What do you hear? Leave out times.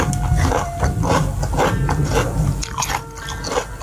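A person chewing a mouthful of food close to the microphone.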